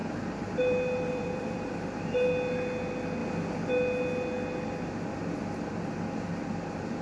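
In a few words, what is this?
autoclave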